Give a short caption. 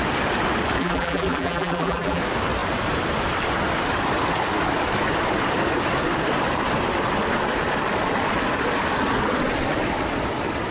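A rocky mountain river rushing over boulders and small cascades: a steady hiss of flowing water.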